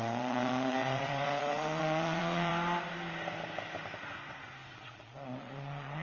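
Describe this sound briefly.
Slalom competition car's engine revving hard through the gears, its pitch climbing and dropping again and again as it accelerates and lifts.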